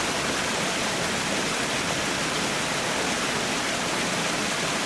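Steady, even rushing of churning waterfall water, heard muffled from underwater through an action camera's waterproof housing.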